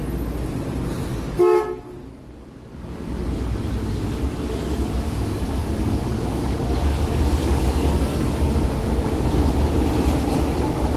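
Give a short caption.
Metro trains.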